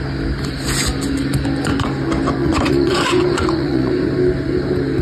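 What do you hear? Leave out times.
Oracle cards being handled, each front card slid off the deck and put to the back, giving faint scattered clicks and rustles of card stock.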